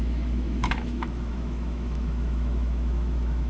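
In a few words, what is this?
knife chopping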